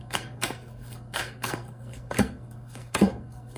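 Tarot deck being shuffled and handled by hand: a run of short, soft card slaps and riffles at an uneven pace, a few per second.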